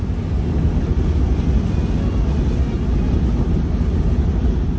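Suzuki Cappuccino's small turbocharged three-cylinder engine and road noise, steady while driving with the roof off, with wind rumbling on the microphone.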